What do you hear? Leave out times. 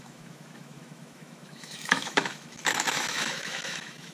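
Murky, foamy water poured from a rock tumbler's rubber drum into a bowl, trickling and splashing.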